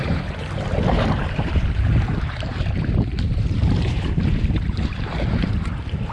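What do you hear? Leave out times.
Kayak paddle strokes in the water with wind buffeting the microphone.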